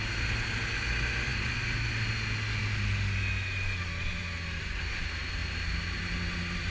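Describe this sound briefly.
BMW S1000RR inline-four sport-bike engine running at a steady cruise, its pitch holding nearly level throughout.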